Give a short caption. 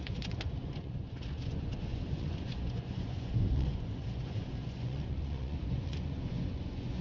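Heavy rain hitting a moving car's roof and windscreen, heard from inside the cabin, with scattered sharp raindrop ticks. Underneath is the steady low rumble of the car and its tyres on the wet road.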